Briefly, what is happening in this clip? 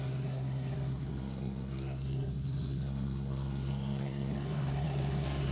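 Car engine revving hard and held at steady high revs while the front tyre spins in place in a smoky burnout.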